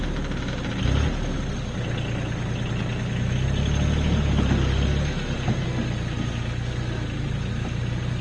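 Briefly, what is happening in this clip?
Compact tractor engine running.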